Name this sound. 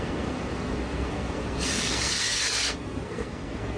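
power screwdriver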